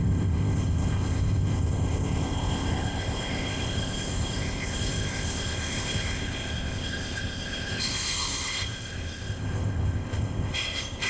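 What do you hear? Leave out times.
Freight train cars rolling past on curved track, their wheels squealing in several steady high whining tones.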